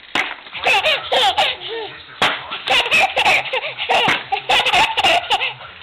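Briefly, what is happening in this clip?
Baby laughing hard: high, squealing belly laughs in several long bouts, with brief pauses between.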